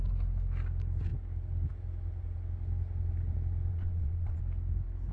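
2021 Chevrolet Corvette Stingray's 6.2-litre LT2 V8 idling with a steady low hum.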